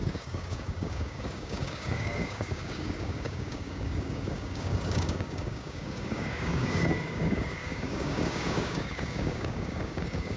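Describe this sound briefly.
Side-by-side UTV driving along a dirt trail: the engine runs steadily under a rough mix of tyre noise and short knocks and rattles from the vehicle.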